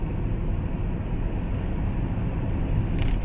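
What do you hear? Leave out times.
Steady road and engine noise heard inside a car on a motorway, with a few sharp knocks.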